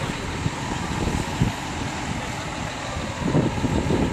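Truck-mounted crane's diesel engine idling, with wind buffeting the microphone in gusts, strongest about three and a half seconds in.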